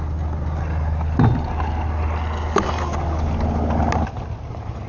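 Stunt scooter rolling on skatepark concrete with a steady low rumble, and three sharp clacks about a second and a half apart as the scooter hits the concrete. The rumble stops about four seconds in.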